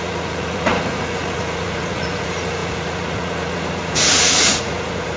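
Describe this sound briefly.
Truck-mounted crane's diesel engine running at a steady drone.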